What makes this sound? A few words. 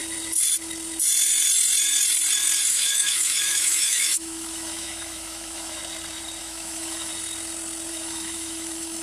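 belt grinder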